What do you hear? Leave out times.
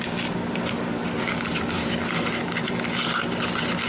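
Banana leaves being handled and folded around dough balls: light rustling, crinkling and small clicks over a steady low hum.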